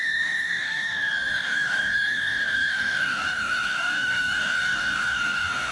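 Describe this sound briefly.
A whistling ground fountain firework spraying a column of sparks.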